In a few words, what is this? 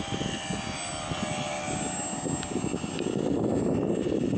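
RC airplane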